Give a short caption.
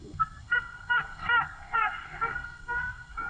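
A pair of white-tailed eagles calling at the nest.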